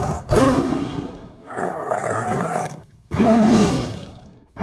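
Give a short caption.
A tiger roaring over and over: a long string of short, loud roars and growls with brief pauses between them.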